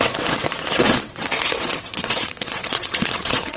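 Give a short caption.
Plastic instant-ramen packaging crinkling and crackling continuously as hands pull open a multipack bag and tear open a single foil-lined noodle packet.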